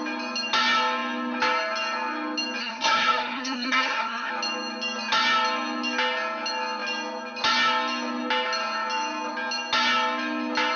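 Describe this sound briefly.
A single church bell with a counterweighted yoke swung full circle (rung "al vuelo").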